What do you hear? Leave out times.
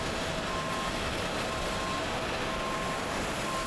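Jet engines of a taxiing Boeing 777 airliner: a steady rush with whining tones.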